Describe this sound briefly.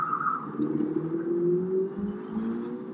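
Ferrari SF90 Stradale's twin-turbo V8 driven hard, its pitch rising and falling over and over as the car speeds up and slows. A few brief high squeals come through along the way.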